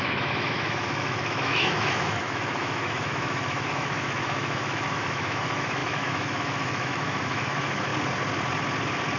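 Belarus MTZ-50 tractor's four-cylinder diesel engine idling steadily on its newly fitted diesel injection pump, with a brief louder, higher-pitched sound about one and a half seconds in.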